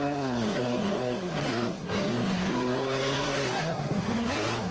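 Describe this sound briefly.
Competition off-road truck's engine revved hard over and over.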